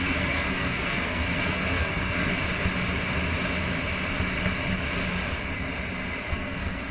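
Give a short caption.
Skis sliding down a groomed piste.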